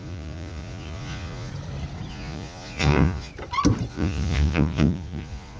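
Knocks and clatter from a truck's empty cargo box and its rear door: a low rumble at first, then a run of thumps from about halfway, ending with one sharp loud bang.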